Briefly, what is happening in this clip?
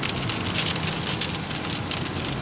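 Rain pattering hard on a car's roof and windshield, a dense crackle of drops over the low rumble of the car.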